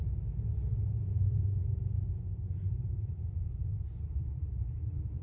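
Steady low rumble of a moving road vehicle heard from inside it: engine and road noise while it drives along a street.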